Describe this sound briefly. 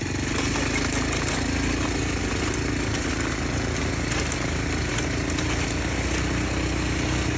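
Off-road buggy's small engine running steadily under way.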